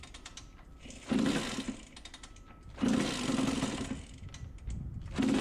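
1989 Suzuki RM125's two-stroke engine sputtering on its first start after a rebuild, cold and barely running. It is given three bursts of throttle about two seconds apart, each fading back to a rough idle.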